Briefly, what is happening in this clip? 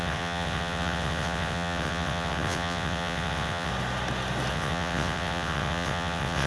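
Heritage train running, heard from an open carriage window.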